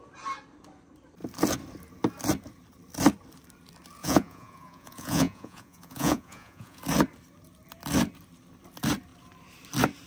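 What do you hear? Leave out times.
Kitchen utensils at work.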